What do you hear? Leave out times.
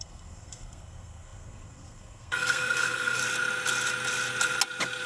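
Drill press running with a counterbore bit boring into a strip of wood, a steady whine over the cutting noise.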